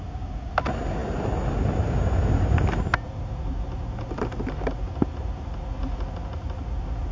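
A video camera's zoom motor runs for about two seconds as the lens zooms out, with a thin steady whine that starts and stops with a click. Scattered light handling clicks follow, over a steady low rumble.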